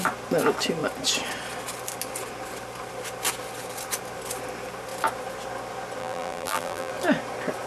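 Small handling sounds of a candle wick being pulled and adjusted on a small wooden holding block: soft rubbing and a few scattered light clicks, over a steady faint hum.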